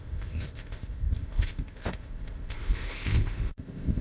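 Low, uneven rumble of street traffic, with a few light handling clicks and a short cut-out of the sound near the end.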